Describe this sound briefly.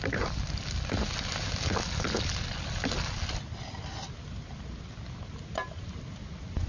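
Food cooking over a wood fire: a steady hiss with several sharp clicks.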